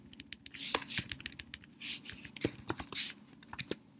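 Computer keyboard being typed on: irregular keystrokes, some in quick runs, with short gaps between.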